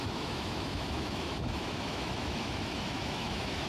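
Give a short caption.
Steady wind rushing across the microphone over the rush of river water in the gorge below.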